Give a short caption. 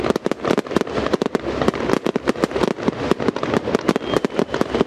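Fireworks show.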